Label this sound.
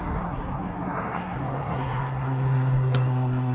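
engine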